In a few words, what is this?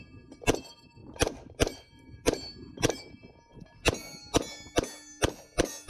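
pistol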